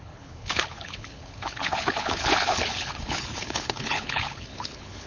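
Water splashing as a hooked snakehead fish is hauled out of a pond: one sharp splash about a second in, then about three seconds of dense, continuous splashing and thrashing.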